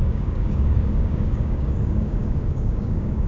Glover St SE, Marietta, GA, USA - Perry Parham Park - Rottenwood Creek
Recording along a section of Rottenwood Creek that runs through Perry Parham Park. Nobody else was present in the park, probably because of the time of week. The creek is so low and calm that you can barely hear it, with only a couple of tiny trickles being audible over the sounds of the surrounding area. Lots of dry leaves are heard blowing in the wind, as well as some birds. This area is defined by a constant hum of traffic.
[Tascam Dr-100mkiii & Primo EM272 omni mics)
Georgia, United States, 17 February 2021